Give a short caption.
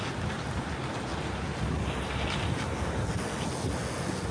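Wind buffeting the camera microphone over steady city street traffic noise, a continuous low rumble.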